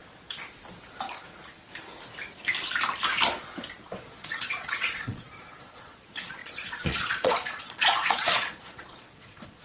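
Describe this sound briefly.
Shallow bathwater splashing in irregular bursts as hands scoop it over a Siberian husky puppy and the puppy paddles in the tub.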